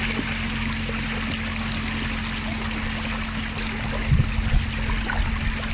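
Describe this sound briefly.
A 24-volt electric trolling motor pushes an inflatable boat at about 1,000 watts, with a steady whine over the rush of water along the hull.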